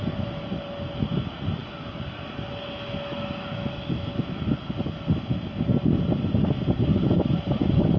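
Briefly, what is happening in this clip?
Boeing 737 jet engines on final approach passing low overhead.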